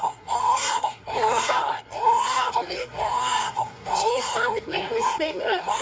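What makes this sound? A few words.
baby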